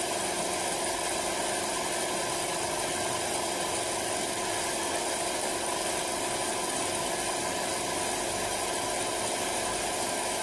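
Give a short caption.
Air compressor running, a steady unbroken hum with a light hiss, supplying a paint spray gun through an air hose.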